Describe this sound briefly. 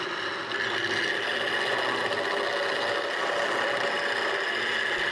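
Wood lathe turning a wooden dowel while a hand-held turning chisel cuts it, a steady scraping, rasping cut over the lathe's running.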